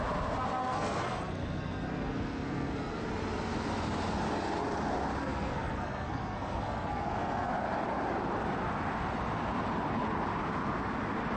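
Steady road traffic with heavy lorries and cars driving past, and a horn tooting briefly about half a second in.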